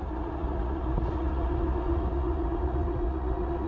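ENGWE L20 e-bike's electric hub motor whining under full throttle, a steady tone that creeps slowly upward in pitch as the bike gathers speed, over a low rumble.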